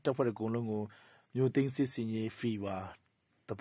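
A man speaking in Burmese, with a short pause near the end.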